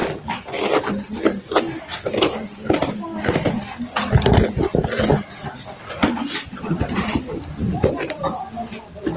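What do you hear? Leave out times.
Light knocks, taps and rustles from a hollowed-out pumpkin being turned over in the hands.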